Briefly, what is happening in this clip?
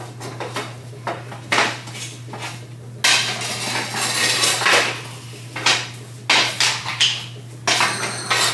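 Hockey stick slapping and scraping on a concrete floor as pucks are shot, with pucks cracking and clattering off the net frame and nearby clutter.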